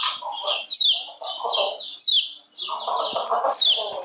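Female kecial kuning (yellow white-eye) giving its 'ciak ciak' call: rapid, high, short descending chirps, several a second, the call used to rouse males into singing. A lower, coarser chattering sounds beneath it, strongest about three seconds in.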